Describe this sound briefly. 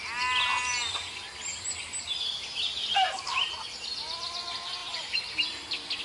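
Roosters crowing several times.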